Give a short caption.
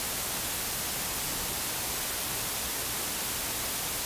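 Steady, even static hiss with no change, loudest in the high treble, like a dead or noisy audio line.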